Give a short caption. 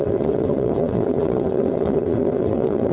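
Wind buffeting an action camera's microphone together with road-bike tyres rolling on asphalt at riding speed: a steady muffled rush, with scattered sharp clicks.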